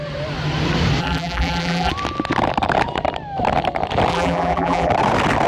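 Passengers whooping and screaming as the boat runs into the heavy spray at the foot of a waterfall. The rush of falling water and spray pouring over the boat builds to a loud, dense roar from about three seconds in, with the screams mixed into it.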